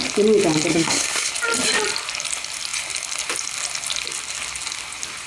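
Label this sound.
frying food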